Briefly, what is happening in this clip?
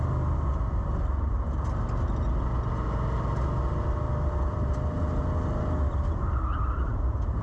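Ford Mustang's engine working hard through an autocross run, heard from inside the cabin, its pitch rising and falling as the throttle opens and closes.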